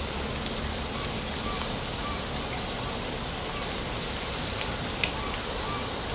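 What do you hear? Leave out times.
Forest ambience.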